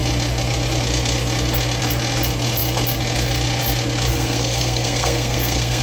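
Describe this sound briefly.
Food frying in oil on the stove: a steady sizzle with scattered small crackles, over a constant low hum.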